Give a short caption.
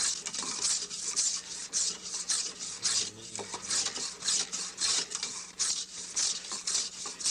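A steel chisel blade shaving a split bamboo rod strip in quick, repeated scraping strokes.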